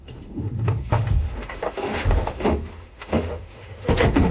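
Irregular metal clunks and knocks, with some scraping, from an engine hanging on a strap from a wooden beam across the engine bay as it is shifted loose; the loudest clunks come in a cluster near the end.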